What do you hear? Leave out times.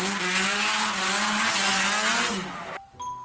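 Drift car's engine revving up and down again and again as it slides sideways through a corner, with tyres squealing over it.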